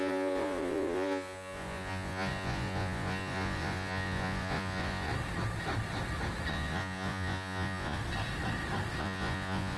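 Southern Pacific 786, a 2-8-2 Mikado steam locomotive, sounds its whistle in a chord of several tones that cuts off about a second in. Then the locomotive comes on working steam, its exhaust beating in a quick, even rhythm over a steady hiss and rumble.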